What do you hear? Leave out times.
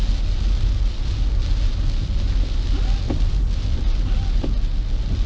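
Rain hitting a moving car and steady road and tyre rumble, heard from inside the car's cabin.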